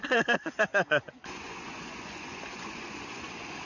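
A person's voice for about the first second and a half, then, after an abrupt change, the steady rush of a shallow rocky river running over stones.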